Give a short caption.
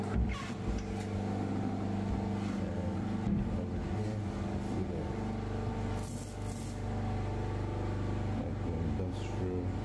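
Steady drone of a power generator running, with a few short knocks and clatters.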